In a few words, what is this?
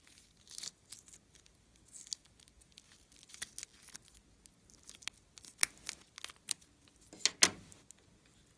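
plastic bag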